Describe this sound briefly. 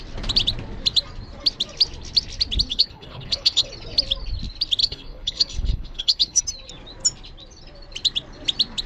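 European goldfinch singing: a continuous stream of quick, high twittering chirps and trills.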